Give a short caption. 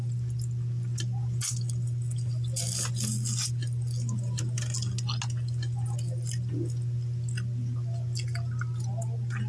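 A person eating rice and vegetables by hand.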